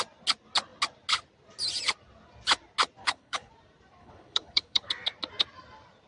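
Monkey giving short, sharp high squeaks in quick runs of three to six, with brief pauses between the runs.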